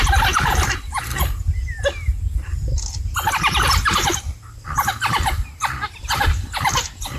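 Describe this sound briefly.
African wild dogs calling with short, high, rising and falling chirps.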